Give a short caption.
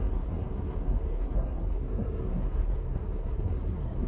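Steady low rumble of a diesel car cruising at motorway speed: engine and road noise with no sudden events.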